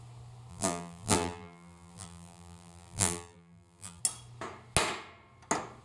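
Hand sledge hammer striking a steel punch about ten times, metal on metal, with short ringing after each blow. The punch is walked around a cut-down old bearing race used as a driver, seating a new bearing race in a one-ton full-float axle's wheel hub. The blows come slowly at first and grow quicker in the second half.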